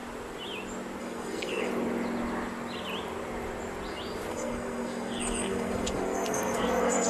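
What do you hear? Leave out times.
Small songbirds giving short, scattered chirps and calls over a faint steady background.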